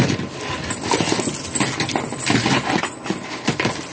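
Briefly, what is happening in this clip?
Ferrets playing in a plastic wading pool full of snow: irregular knocks, thumps and scrabbling as they dig and shove plastic bowls around.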